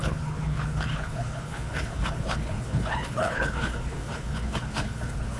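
A single felting needle stabbing repeatedly into a small wad of wool roving, giving faint irregular clicks a few times a second as the wool is sculpted, over a low steady room hum.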